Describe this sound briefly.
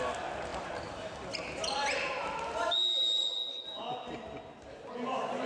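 Indoor handball game heard in an echoing sports hall: players and spectators shouting.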